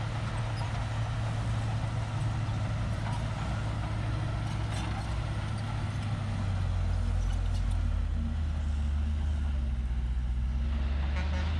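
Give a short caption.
Crawler bulldozer's diesel engine running under load, its note rising and falling as it works.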